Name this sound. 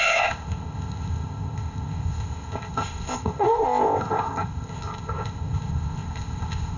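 rooster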